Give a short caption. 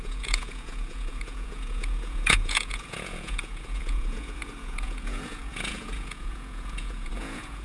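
KTM two-stroke dirt bike engine revving hard.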